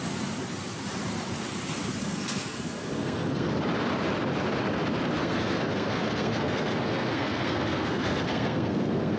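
Wind buffeting the microphone over the rush of a rough sea around a sailing catamaran. About three and a half seconds in it becomes louder and heavier.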